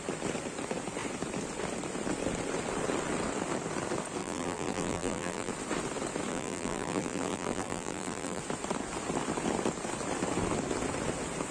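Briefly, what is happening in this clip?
Rain falling steadily, a dense, even hiss of drops landing on wet ground and surfaces.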